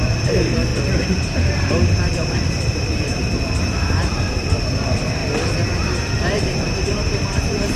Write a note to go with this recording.
Toma de audio / Paisaje sonoro del parque Los Alpes grabada con la grabadora Zoom H6 y el micrófono XY a 120° de apertura en horas de la noche. Se pueden escuchar algunas personas hablando, los sonidos de la naturaleza de manera tenue, la música de un parlante que se encontraba a unos metros del punto de grabación y el silbido de una persona llamando a su perro en algunas ocasiones. Sonido tónico: Naturaleza y personas hablando, Señal sonora: Silbido